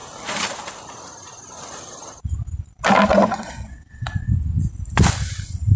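A few sharp strikes of a hand tool at work clearing ground: a faint one about half a second in, a loud one about two and a half seconds in, and two more near the end, with low rumbling between the last ones.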